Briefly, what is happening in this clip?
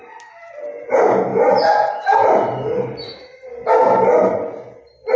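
Dogs barking in a shelter kennel block, bark after bark, often overlapping, with a few short lulls.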